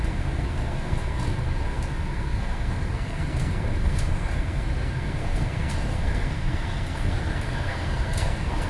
MRT station platforms, Wait for the first train, Sony PCM D50 + Soundman OKM II